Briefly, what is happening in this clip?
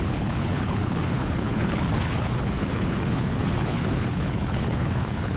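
Triumph Bonneville's parallel-twin engine running steadily at cruising speed, heard from the rider's position with a constant rush of wind and road noise.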